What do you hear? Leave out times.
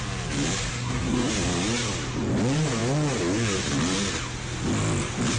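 Dirt bike engine revved in repeated blips, its pitch rising and falling over and over, over a steady low idling engine.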